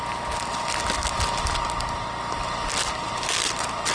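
Plastic zip-top bag crinkling and rustling as it is handled, in a few short bursts, the loudest about three seconds in, over the steady hiss of a Jetboil gas stove burner.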